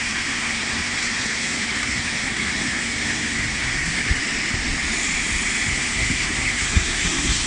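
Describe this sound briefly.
Water of a small waterfall and rocky stream rushing steadily over stones.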